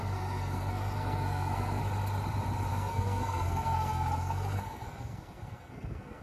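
New Holland 3600-2 tractor's three-cylinder diesel engine running steadily under load, driving a rotary tiller through dry soil, with a whine above the engine's hum. The sound drops away and grows quieter about four and a half seconds in.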